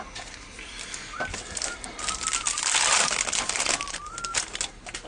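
Foil wrapper of a Donruss Optic trading-card pack crinkling as it is opened and the cards are pulled out. It is loudest about three seconds in.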